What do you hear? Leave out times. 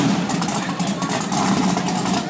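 Fox-body Ford Mustang's engine idling steadily.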